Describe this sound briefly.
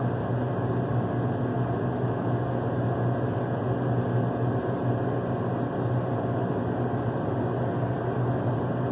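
Steady, unchanging machine hum with an even hiss over it.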